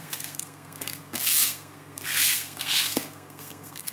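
Packing tape being pulled off a cardboard shipping box: three loud ripping pulls, the first at the start and the others about a second and a half and two and a half seconds in.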